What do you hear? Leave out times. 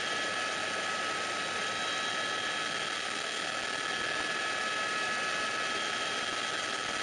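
Eurocopter EC130 Eco-Star helicopter in flight, heard from inside the cabin: a steady turbine whine with several high, even tones over a constant rotor and engine roar.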